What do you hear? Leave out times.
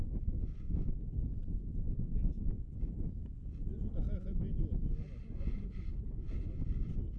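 Wind buffeting an outdoor camera microphone: a loud, steady low rumble with faint voices now and then.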